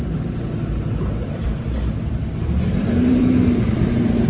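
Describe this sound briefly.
Mercedes-Benz W140 S600's M120 V12 engine running at idle just after starting, a steady low drone.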